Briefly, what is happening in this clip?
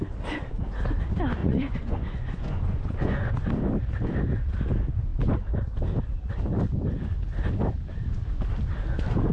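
A horse's hoofbeats on a dirt and grass cross-country track, heard from the saddle with a low rumble of wind on the microphone.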